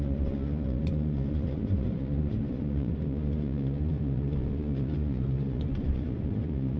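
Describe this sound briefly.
Inside the cabin of an Airbus A320 on its landing rollout: a steady rumble of wheels and engines, with a hum that slowly falls in pitch and a level that eases as the jet slows.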